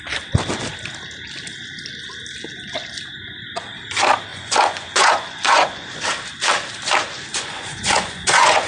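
Footsteps, about two a second, starting about four seconds in, each a short swishing scuff. A steady high-pitched buzz runs underneath.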